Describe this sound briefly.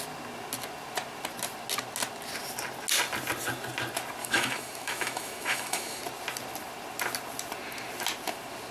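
Irregular small metallic clicks and taps from needle-nose vice grips and a screwdriver working a nut onto a bolt on an RC crawler's suspension link.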